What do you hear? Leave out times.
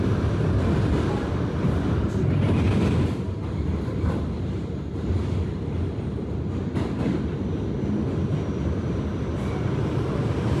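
R46 subway train running at speed: a steady low rumble, with the wheels clacking sharply over rail joints a few times.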